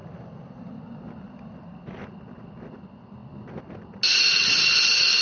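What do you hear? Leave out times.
Twin-turbofan jet engines of F-15E Strike Eagles.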